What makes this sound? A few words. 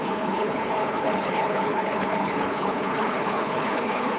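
injection moulding machine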